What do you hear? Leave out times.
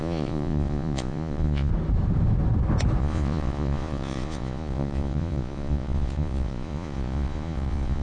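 Wind buffeting the microphone in a low rumble.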